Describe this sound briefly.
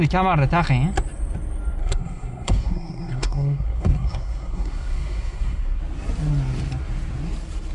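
A car engine idling, heard from inside the cabin as a steady low rumble.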